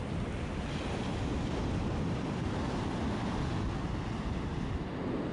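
Surf breaking steadily on a sandy beach, mixed with wind buffeting the microphone.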